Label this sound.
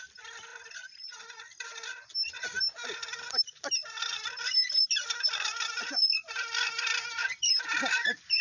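ox plough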